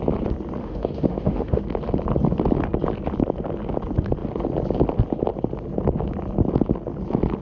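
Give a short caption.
Dishwasher wash cycle heard from inside the tub: spray-arm jets of water splashing and drumming steadily against the dishes, racks and camera, a dense, dull, mostly low-pitched wash of splashing.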